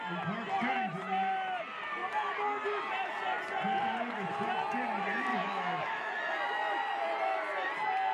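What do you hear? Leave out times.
Stadium crowd cheering, yelling and clapping as a 4x400 m relay race finishes, with one man's voice close by shouting in several bursts.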